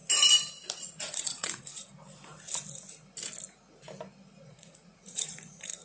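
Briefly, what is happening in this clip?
Plastic LEGO bricks clicking and clattering as pieces are handled and pressed together: a string of sharp clicks, with a few longer rattles of loose pieces being picked through.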